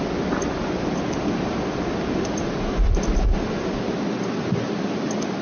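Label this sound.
outdoor ambience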